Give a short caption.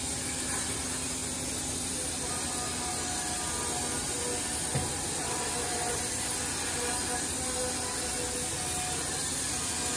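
Woodmaster CNC curve-cutting saw running and cutting through a wooden block: a steady motor hum under the hiss of the blade in the wood.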